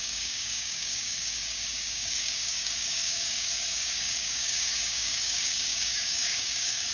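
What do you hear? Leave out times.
Pork ribs and diced bacon sizzling steadily in a nonstick frying pan as they sear.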